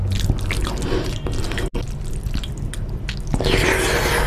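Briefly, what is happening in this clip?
Fingers mixing rice with oily fish curry and crisp fried onions on a plate, close to the microphone. It is a run of wet squishing and small sticky clicks, with chewing between.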